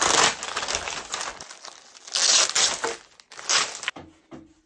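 Plastic packaging crinkling and rustling in several bursts as a grey poly mailer is handled and a cap is pulled out of a clear plastic bag. The rustling is loudest in the first second and again about two and a half seconds in, and softens near the end.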